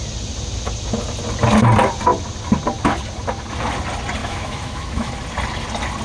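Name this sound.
oil draining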